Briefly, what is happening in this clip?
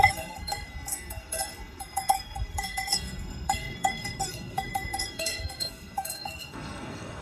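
Cowbells on grazing cows clanking irregularly, with more than one bell ringing at slightly different pitches.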